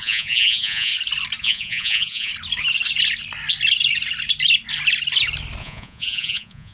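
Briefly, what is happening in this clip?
Budgerigars chirping and squawking in a dense, continuous chatter of short high calls.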